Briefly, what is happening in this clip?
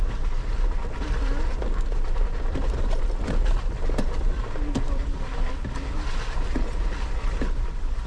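Off-road vehicle crawling slowly over a rutted, muddy dirt trail: a steady low rumble of engine and tyres, with irregular knocks and clunks from the body and suspension as it rides over bumps.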